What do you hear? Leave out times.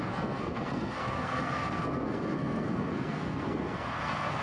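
Farm tractor pulling a silage tipping trailer past at speed: loud engine and running noise with a steady whine.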